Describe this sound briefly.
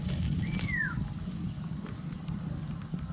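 Roosters crowing and chickens calling.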